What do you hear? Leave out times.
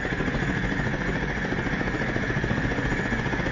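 Miniature flame-eater (vacuum) engine running steadily at speed, a fast, even mechanical chatter with a constant whir.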